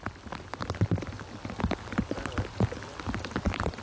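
Irregular patter of water drops and small plops, many each second, some deeper than others.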